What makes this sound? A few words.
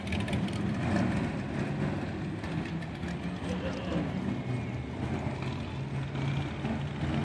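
car engine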